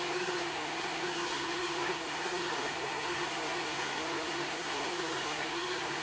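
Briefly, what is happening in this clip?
Marsh Master MM-2's engine running steadily, powering the hydraulic anchor installer as it drives an anchor rod into the ground.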